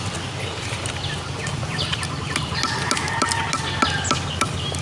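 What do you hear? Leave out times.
Quick, sharp taps of a bamboo tube striking cashew nuts to crack their shells.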